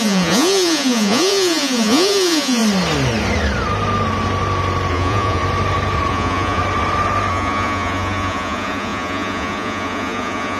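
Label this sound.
motorcycle engine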